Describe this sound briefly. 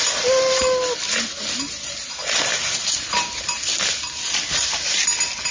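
Water buffalo pulling and chewing freshly cut grass, a steady run of short crunching clicks.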